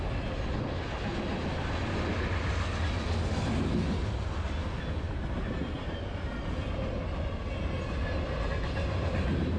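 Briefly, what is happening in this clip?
Cars of a long CN freight train (autoracks, tank cars and covered hoppers) rolling steadily past, a continuous rumble and clatter of steel wheels on the rails.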